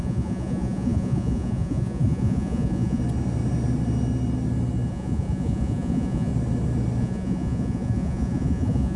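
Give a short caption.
Steady cabin drone of an Embraer regional jet after take-off: jet engines and rushing air make a low hum with faint steady whining tones above it.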